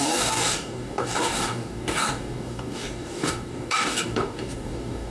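A knife scraping soft, very ripe canistel (eggfruit) flesh off a wooden cutting board into a glass blender jar, in a run of short irregular scrapes. A sharp knock about three and a half seconds in, with a lighter one just after.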